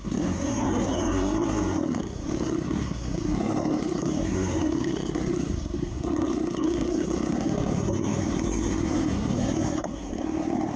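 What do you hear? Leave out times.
Dirt bike engine, heard from a camera on the bike, revving up and down as it is ridden along a bumpy dirt trail, with scattered knocks and rattles from the bumps.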